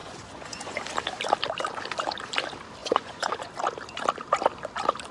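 An English setter lapping a drink from a mug: quick, irregular wet laps and splashes, starting within the first second.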